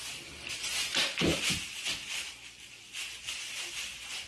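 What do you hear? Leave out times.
Plastic bag crinkling and rustling as it is dragged across a wooden floor and pounced on by an owl.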